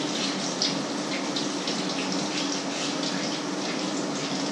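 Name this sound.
frying pan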